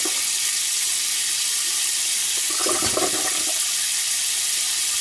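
Kitchen tap running steadily onto chunks of cooked daikon radish in a stainless-steel colander in a steel sink, cooling them under cold water.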